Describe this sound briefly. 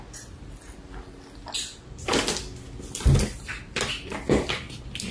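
Close-up eating sounds of someone chewing a mouthful of cheeseburger: a run of short wet clicks and smacks.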